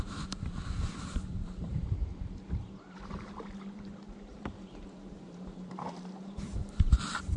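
Hooked fish splashing at the surface as it is reeled to the boat, in two spells: one at the start and a louder one about six and a half seconds in, as it is brought alongside to be landed by hand. Under it are a steady low hum and wind buffeting the microphone.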